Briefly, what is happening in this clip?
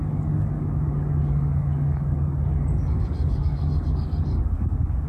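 Outdoor ambience: a steady low hum.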